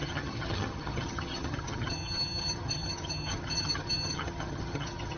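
ASUS Maximus VII motherboard beeping at power-on: one long beep followed by four short ones, over a steady hum from the running PC. It is a POST warning, which the builder traces to a CPU fan error.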